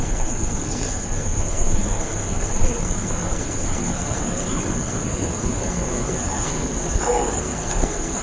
ESSE SOM FOI CAPTADO PARA ATIVIDADE DA DISCIPLINA DE SONORIZACAO, SOLICITADA PELA DOCENTE MARINA MAPURUNGA. EU CAPTEI O SOM DA RUA DA MINHA CASA.